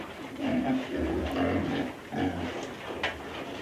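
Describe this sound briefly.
Walrus grunting over and over in short, irregular calls.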